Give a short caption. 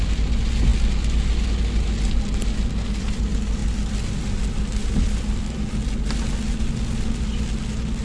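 Heavy rain hitting a car's roof and windshield, heard from inside the cabin, over a steady low rumble of the car driving on the wet road.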